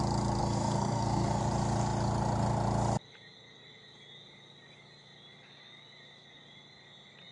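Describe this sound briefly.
A small engine running steadily at constant speed under a steady hiss, from the rescue boat whose crew is hosing down a burning boat.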